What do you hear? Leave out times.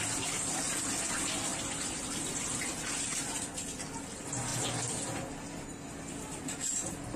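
Steel plates, bowls and pots clattering and clinking as they are washed under a running tap in a stainless steel sink.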